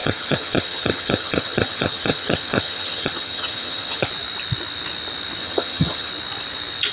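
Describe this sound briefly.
Eating sounds from a meal of rice eaten by hand.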